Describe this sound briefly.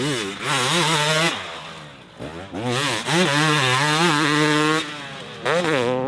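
Husqvarna TC 250 two-stroke motocross bike revving hard as it rides past, the engine pitch repeatedly climbing and falling with the throttle.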